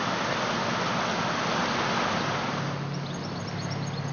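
Steady rush of river water from a passing cargo barge's wash. About three seconds in, the rush falls away, leaving a low engine drone, and a European goldfinch starts twittering in short high chirps.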